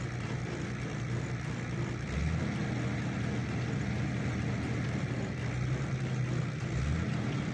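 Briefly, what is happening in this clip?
Tractor diesel engine running at steady revs as it pulls a loader wagon.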